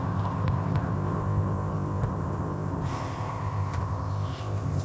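Automatic car wash machinery running, heard from inside the car: a steady low rumble with a steady hum over it, and brief hissing swells about three and four and a half seconds in.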